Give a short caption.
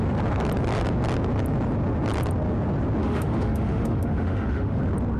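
Heavy wind and road noise from a police cruiser at highway speed, easing as it brakes hard.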